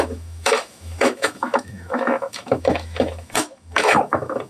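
Irregular sharp clicks and knocks of hard plastic as the housing panels of a Singer Confidence Quilter sewing machine are handled and pried apart.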